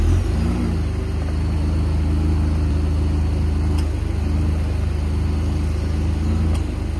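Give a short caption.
2017 Honda Accord coupe's 3.5-litre V6 breathing through a Borla axle-back exhaust, starting up.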